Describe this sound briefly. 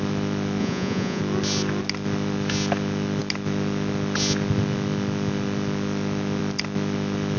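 Computer mouse clicking now and then, about a dozen sharp single clicks at irregular intervals, over a steady electrical mains hum, with a few short soft hisses in between.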